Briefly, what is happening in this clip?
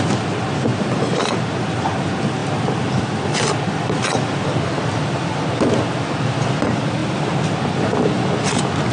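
Kitchen work sounds.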